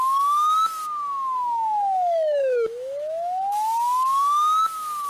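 Loud wailing siren: one clean tone rising slowly for about two seconds, then falling for about two seconds, peaking twice. It is the sound passed around online as Poland's emergency alert, for which there is no evidence that it is the alert really used.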